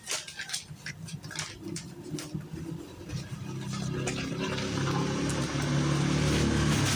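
Rustling and light knocks of a large paper chart being pressed and fixed onto a concrete wall, then a low engine-like hum that grows steadily louder over the last four seconds and stops abruptly at the end.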